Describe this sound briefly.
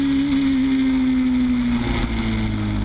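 Suzuki TL1000's V-twin engine on a track lap.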